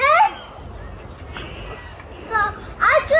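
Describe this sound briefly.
Young children playing and calling out, their high voices coming and going throughout.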